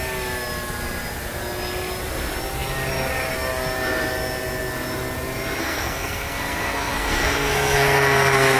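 Radio-controlled La-5FN scale model fighter flying overhead: its motor and propeller give a steady drone that grows louder near the end as the plane comes closer.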